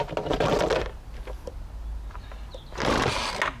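Recoil starter cord of a Partner hedge trimmer pulled twice by hand to test compression, each pull a short whirring rasp: once just after the start and again about three seconds in. The engine turns over against good compression without starting.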